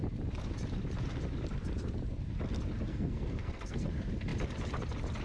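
Downhill mountain bike riding fast over a loose dirt trail: wind rushing over the handlebar-mounted camera's microphone as a steady low rumble, with a constant patter of clicks and rattles from the tyres on gravel and the bike shaking over the bumps.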